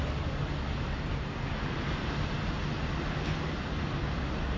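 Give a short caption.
Heavy rain and road traffic.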